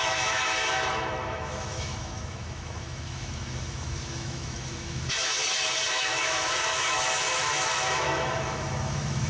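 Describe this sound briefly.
KCS SD70MAC diesel locomotive sounding its horn in a series of blasts, some long and some short, as it approaches. Its engine rumble swells as it passes.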